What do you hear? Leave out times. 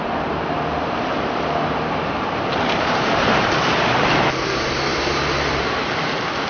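Ford E-350 Chinook camper van driving slowly across pavement toward and past the listener.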